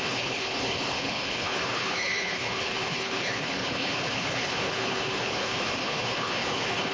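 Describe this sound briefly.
Miyano ANX-42SYY CNC turning center running a cutting cycle: a steady mechanical whine with several held tones over a dense hiss of spindle and cutting noise, and the chatter of voices behind it.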